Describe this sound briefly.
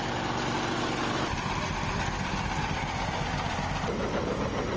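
Antique farm tractor engines running steadily as the tractors drive slowly past one after another.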